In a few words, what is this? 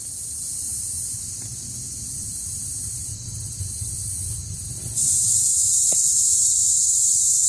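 insects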